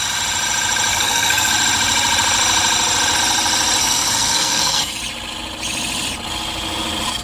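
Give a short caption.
Drill press running, its bit rasping through a wooden blank as it cuts a circular groove, over a steady whine from the machine.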